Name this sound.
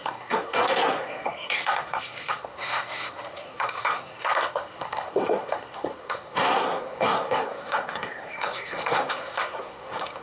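ceramic tile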